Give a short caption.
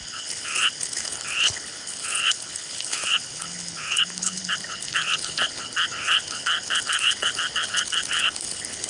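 Night chorus of frogs: short pulsed croaks repeated over and over, sometimes in quick rattling runs, over a steady high-pitched insect drone.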